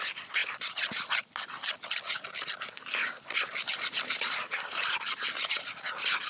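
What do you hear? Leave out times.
A spoon stirring thick pumpkin pie filling in a metal bowl: quick, repeated scraping and sloshing strokes against the bowl.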